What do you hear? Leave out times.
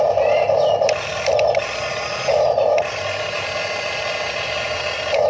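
Small electric motors and plastic gearboxes of a remote-control toy excavator whirring in short stop-start bursts as the boom and bucket move, the pitch changing from burst to burst.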